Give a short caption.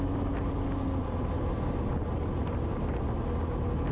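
Off-road vehicle engine running at a steady cruising pitch while driving over sand, easing off briefly a couple of times before holding steady again.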